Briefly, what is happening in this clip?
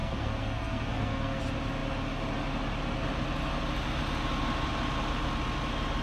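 Fire truck's engine idling steadily.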